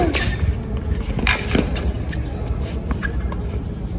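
Tennis rally on a hard court: racket strings striking the ball, with sharp pops at intervals, the nearest player's stroke the loudest just at the start.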